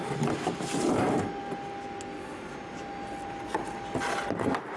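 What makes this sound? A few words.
membrane press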